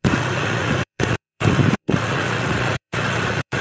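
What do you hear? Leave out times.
Car rolling slowly with a steady low engine and road rumble and some wind noise, swelling louder a couple of times.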